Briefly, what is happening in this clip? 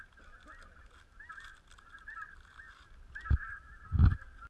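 A flock of snow geese calling, many overlapping honks without a break.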